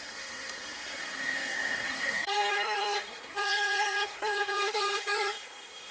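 A vehicle horn honking at a wild elephant in the road: two long blasts, then three short ones in quick succession. Before the honking there is a steady hiss with a thin high whine.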